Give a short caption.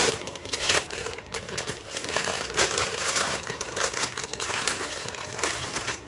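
Thin clear plastic packaging bag crinkling unevenly as hands fumble with it, trying to get it open.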